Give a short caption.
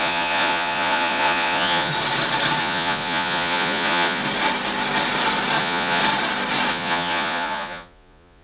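Electric food processor running, chopping garlic cloves.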